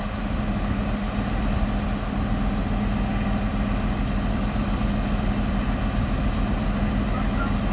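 Truck-mounted crane's diesel engine running steadily with an even low hum, powering the hydraulic crane while it holds and moves a suspended cabin cruiser.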